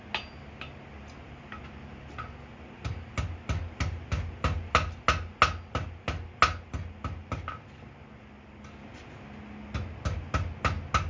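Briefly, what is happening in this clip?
Ball-peen hammer striking red-hot steel held in tongs on an anvil, forging the ring of a bottle opener: a single blow, a few light taps.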